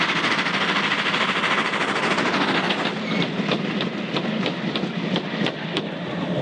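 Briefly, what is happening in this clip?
Steam tank engine 'Terrier' No.2678, a small 0-6-0T, hauling coaches.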